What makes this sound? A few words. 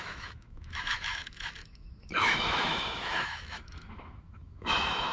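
breathing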